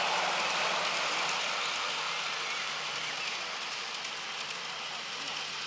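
Garden-railway model freight train, a diesel locomotive hauling wagons, rolling along the track: a steady rushing rattle of wheels on rails that slowly fades as the train moves away.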